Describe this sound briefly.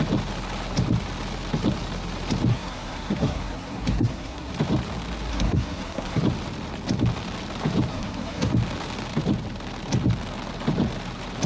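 Heavy rain pelting a car, heard from inside the cabin.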